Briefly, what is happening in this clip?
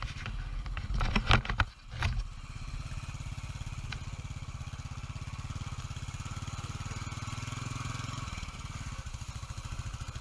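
Royal Enfield Electra 350 twin-spark single-cylinder engine running steadily as the bike is ridden along a rough dirt trail.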